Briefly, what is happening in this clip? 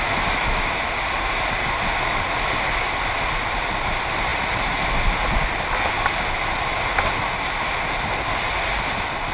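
Steady rushing noise of a Mongoose mountain bike riding fast on an asphalt road: wind buffeting the action camera's microphone along with tyre noise, and a few brief knocks.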